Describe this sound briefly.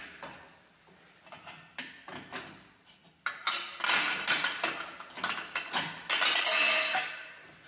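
Hand ratchet wrench clicking in several quick runs while a bolt is tightened into a steel axle bracket, with metal hardware clinking in between.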